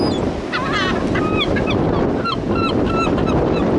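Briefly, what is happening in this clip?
Gulls calling.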